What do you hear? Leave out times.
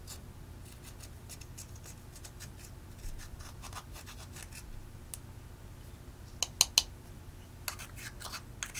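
Pressed eyeshadow being scraped and crumbled out of a small plastic palette with a thin stick: a run of dry scratching and little clicks.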